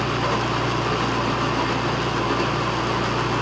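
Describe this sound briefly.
A railroad motorcar's small engine runs steadily as the car rolls along the track.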